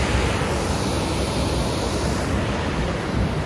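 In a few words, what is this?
waterfall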